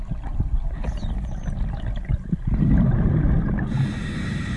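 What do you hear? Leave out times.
Underwater noise with a scuba diver's regulator breathing.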